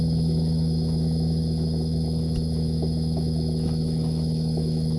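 Steady electric hum of a boat central-heating circulation pump running as it primes the water through an Alde gas boiler. A few faint ticks over the hum.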